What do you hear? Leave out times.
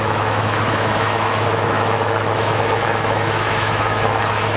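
Steady drone of a military aircraft's engines, a low hum that holds one pitch with no change in level.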